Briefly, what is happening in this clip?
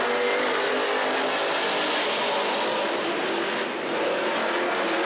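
A pack of IMCA Stock Cars racing on a dirt oval, their V8 engines running together in a loud, steady, dense blare of overlapping engine notes.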